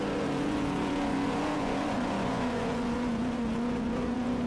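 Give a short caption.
Turbocharged diesel pickup engine at full throttle under heavy load, pulling a weight-transfer sled; loud.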